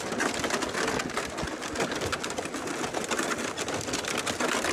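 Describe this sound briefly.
Footsteps crunching and a loaded plastic ice-fishing sled scraping and rattling over snow-crusted pond ice, a dense run of crackles.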